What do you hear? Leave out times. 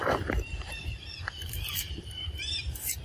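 Macaques biting and chewing pieces of green fruit.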